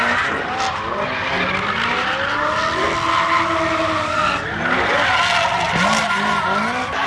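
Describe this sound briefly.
Cars drifting on a skid pad: engines revving up and down again and again while the tyres squeal in a long, steady screech.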